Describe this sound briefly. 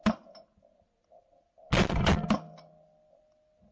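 Shotgun firing.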